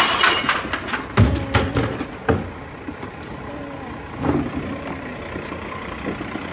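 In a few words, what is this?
garbage truck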